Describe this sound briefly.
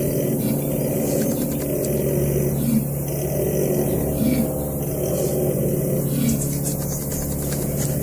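Male koala bellowing.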